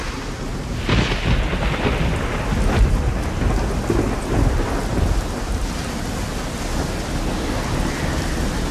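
Rain with rolling thunder: a deep rumble swells about half a second in and eases off over the next few seconds, over a steady wash of rain.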